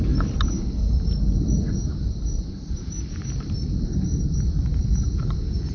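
Evening insect chorus: a steady, high-pitched chirring with a regular pulse, over a low rumble and a single click near the start.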